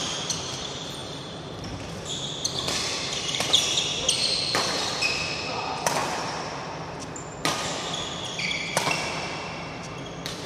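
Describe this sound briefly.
Badminton rally in a large, echoing sports hall: many sharp racket strikes on the shuttlecock, irregularly spaced, with short high squeaks of shoes on the court mat.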